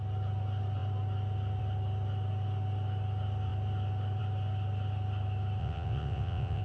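Diesel engine of a passenger train standing at the platform, running at idle: a loud, steady low hum with a thin, steady whine above it.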